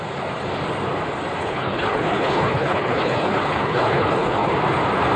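Steady rushing engine noise with no distinct tones, growing gradually louder.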